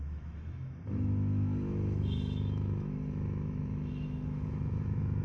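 A steady, low-pitched droning hum from a running machine starts abruptly about half a second in and carries on evenly.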